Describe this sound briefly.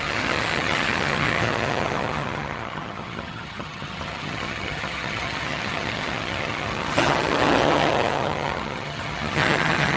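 Sea waves washing onto a beach.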